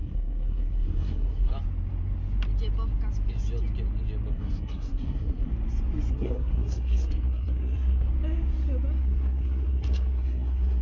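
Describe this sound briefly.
Car driving in town, heard from inside the cabin: a steady low rumble of engine and tyres on the road.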